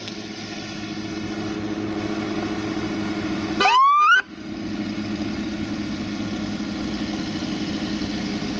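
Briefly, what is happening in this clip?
A New Holland tractor's diesel engine running steadily as it drives slowly closer, growing louder.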